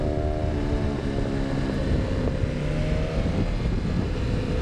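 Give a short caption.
BMW S1000RR inline-four engine heard from on board at speed, its note rising and falling repeatedly as the throttle is opened and closed, over a steady rush of wind.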